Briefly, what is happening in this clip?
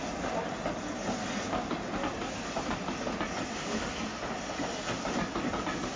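A train's coaches rolling past, steel wheels clicking over the rail joints in a steady run of clicks, over a continuous rumble and hiss.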